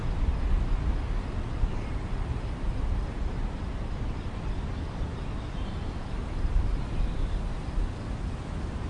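Wind blowing across a field of grain: a steady rustling hiss, with gusts that swell into a low rumble on the microphone.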